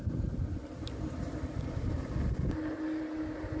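Wind buffeting the microphone of a camera moving along a road, an uneven low rumble. A faint steady hum joins about two-thirds of the way through.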